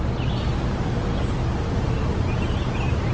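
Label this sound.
siren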